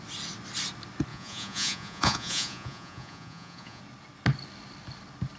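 Computer keyboard being typed on: a run of soft key taps with one sharp, louder key press a little past one and a half seconds in. Two short mouse-button clicks follow later.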